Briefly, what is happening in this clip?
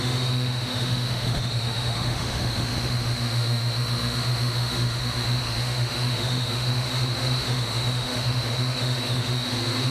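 Parrot AR.Drone quadcopter's four motors and propellers running steadily in flight, picked up close by a camera mounted beneath the drone: a loud low hum under a high whine that wavers slightly in pitch.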